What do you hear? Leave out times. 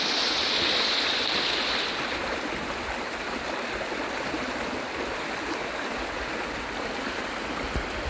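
A steady rush of running water, like a stream, with soft low thumps now and then.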